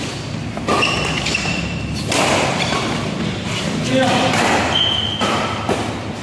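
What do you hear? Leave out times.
Badminton doubles rally: irregular sharp smacks of rackets striking the shuttlecock and thuds of players' footwork on the court, with players calling out between shots.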